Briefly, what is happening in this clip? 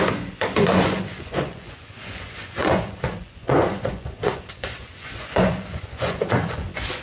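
Plastic fan shroud being handled and fitted onto an aluminium radiator.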